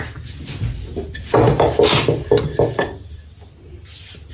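A few soft knocks and rubbing sounds of dough and flour being handled on a rolling board, bunched between about one and a half and three seconds in, with the first knock the loudest.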